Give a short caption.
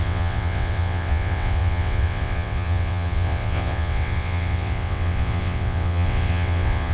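Fuchs 301 cable excavator's engine running steadily under load as the machine swings and digs sand.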